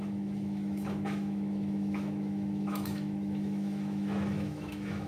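Front-loading washing machine tumbling a load of laundry: a steady motor hum with a few soft, irregular knocks as the clothes fall in the drum.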